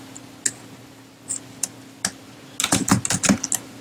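Typing on a computer keyboard: a few scattered key clicks, then a quick run of keystrokes about three seconds in.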